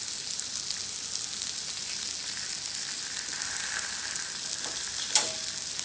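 Kingfish steak sizzling on a ridged grill pan, a steady crackling hiss. Two sharp clicks stand out near the end.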